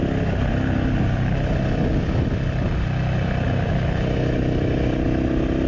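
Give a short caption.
KTM 1290 Super Adventure S's V-twin engine running through a Remus 8 exhaust while riding. Its pitch climbs and falls with the throttle.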